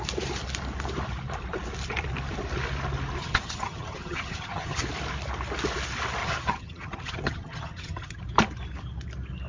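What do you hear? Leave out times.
Water sloshing and trickling as a person wades and works in shallow pond water.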